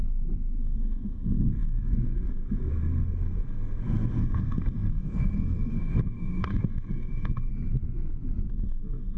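Toyota Land Cruiser FJ40's engine running at low revs as the truck crawls over rock, with a few sharp knocks about five and a half to six and a half seconds in.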